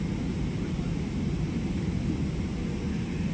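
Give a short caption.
Steady low roar of a Boeing 777-300ER's GE90 engines and rushing airflow, heard inside the passenger cabin on final approach.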